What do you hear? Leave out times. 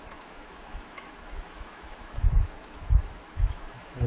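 Laptop keyboard keys clicking in irregular taps as code is typed.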